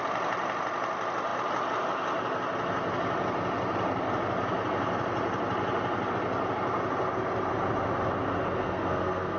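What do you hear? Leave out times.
Idling diesel-electric locomotive engine (a State Railway of Thailand Alsthom ALS-class unit) running steadily.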